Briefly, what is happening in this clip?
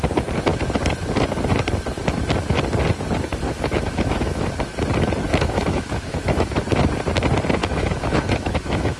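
Cabin noise of an SETC AC sleeper coach at highway speed: steady engine and road noise, with frequent rattles and knocks from the bus body.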